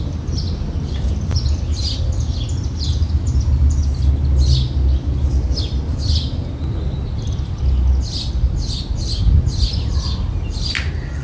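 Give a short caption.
Small birds chirping in short, repeated high notes, over a low steady background rumble. Earlier, a run of rapid clicks.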